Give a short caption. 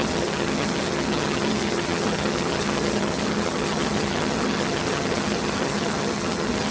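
Twin-turbocharged 515 cubic-inch big-block Merlin V8 of a 1953 Studebaker land-speed car running hard at speed on a record pass, heard from inside the car under a heavy rush of wind and salt-surface noise. The engine note holds steady and creeps slightly higher in pitch as the car keeps gaining speed.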